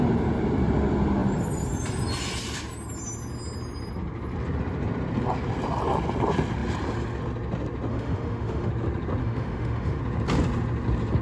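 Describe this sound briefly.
Front-load garbage truck working a street: its diesel engine runs and revs up and down, with air brakes hissing and trash cans and refuse banging into the bin on its forks as cans are emptied by hand.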